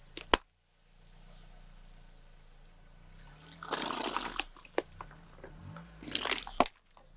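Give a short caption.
A car tyre rolls over liquid-filled balloons fitted to plastic Coca-Cola bottles. The balloons burst in several separate splashes of spraying liquid, with sharp cracks as the bottles crush. A car engine runs low and steady underneath.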